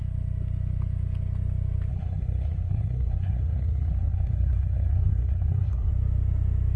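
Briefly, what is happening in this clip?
An engine idling steadily, with sharp metallic clinks and scrapes from a tow bar being fitted.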